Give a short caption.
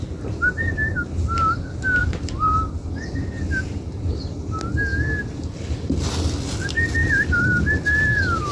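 Warbling high whistles come and go throughout.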